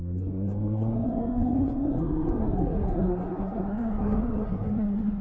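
Kawasaki inline-four motorcycle engine accelerating through a gear, its pitch climbing steadily for about four and a half seconds, then holding level; the sound cuts off suddenly near the end.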